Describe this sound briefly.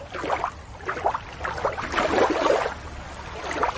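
Shallow water washing and splashing at the shore.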